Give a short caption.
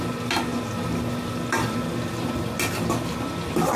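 A metal spoon scraping and clinking against an aluminium kadai as amaranth greens are stirred and stir-fried, in irregular bursts of strokes, over a light steady sizzle.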